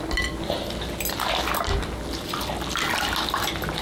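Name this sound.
dishes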